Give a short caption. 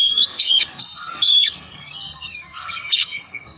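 Oriental magpie-robin singing.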